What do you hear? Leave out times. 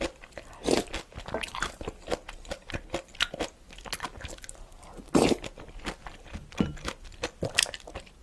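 Close-miked eating sounds: a person chewing crunchy kimchi, with many short crunches and mouth clicks.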